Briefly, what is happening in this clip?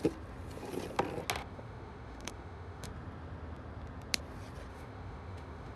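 Cardboard boxes being handled and opened: scattered sharp knocks and clicks.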